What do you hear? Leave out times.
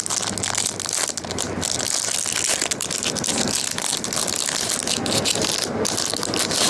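Clear plastic wrapper crinkling and crackling in many quick rustles as hands work it off a sealed pack of trading cards.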